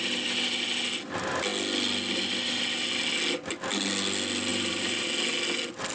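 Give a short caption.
Wood lathe roughing a square blank down to a cylinder with a one-inch skew chisel: a loud, continuous rough cutting of steel on spinning wood over the motor's steady hum, broken by short gaps as the tool lifts off.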